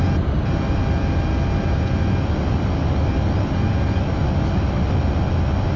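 Steady in-flight cockpit noise of a Citation CJ1 jet on approach: a low, even rumble of airflow and engines with faint steady whining tones above it.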